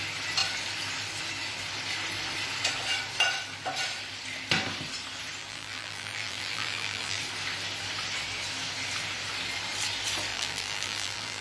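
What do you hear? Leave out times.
Oil sizzling steadily in a frying pan, with occasional clicks and scrapes of a spoon against a pan as mushrooms are served out.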